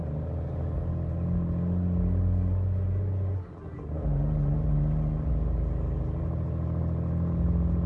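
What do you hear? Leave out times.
Cummins M11 inline-six diesel of an International 9200 truck, heard from inside the cab, pulling through several manual gear changes.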